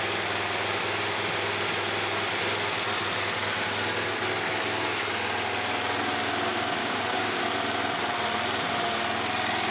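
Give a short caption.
8 HP snowblower engine running steadily, its exhaust muffled through a car's Thrush Turbo muffler.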